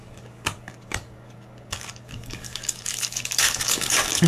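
A few sharp clicks of trading cards being handled, then, from about three seconds in, a loud crinkling and tearing as a foil Panini Prizm basketball pack wrapper is ripped open.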